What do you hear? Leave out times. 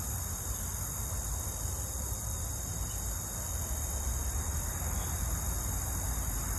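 Crickets trilling in a steady, continuous high-pitched chorus, with a low rumble underneath.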